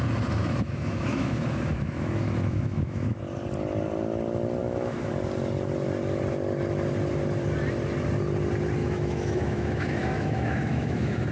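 A motor vehicle engine, its pitch rising about three and a half seconds in and then holding steady for a few seconds before fading, over a constant low rumble.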